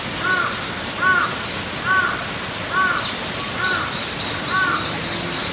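A bird calling six times at an even pace, just under a second apart, each call a short rising-and-falling note. From about the middle, faint high chirps repeat about three times a second.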